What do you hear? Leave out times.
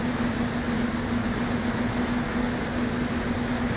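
DJI F450 quadcopter's brushless motors and propellers buzzing steadily in flight, heard close up from its onboard camera, with a rushing hiss over the buzz; the pitch shifts slightly as the throttle changes.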